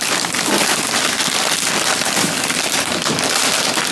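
White plastic poly mailer bag crinkling and rustling as hands work it open, with a couple of sharper crackles near the end.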